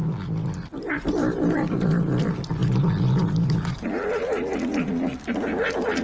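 Cat growling and vocalising while it eats: a low, pulsing growl for the first few seconds, then a wavering, rising-and-falling moan.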